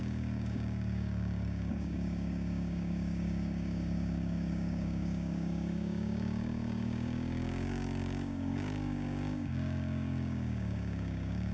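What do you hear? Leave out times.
Honda Transalp XL750's parallel-twin engine under way, its revs climbing and falling several times.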